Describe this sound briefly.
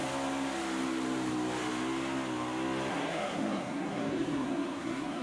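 Side-by-side UTV engine held at high revs while its tyres spin through a deep mud hole, the pitch wavering slightly, with a steady hiss of flung mud over it.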